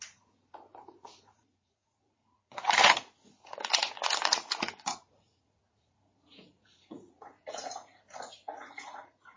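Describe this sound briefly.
Foil-lined coffee bag crinkling loudly as it is folded shut, with short plastic clicks and knocks as it goes into a plastic storage container and the container's lid is closed.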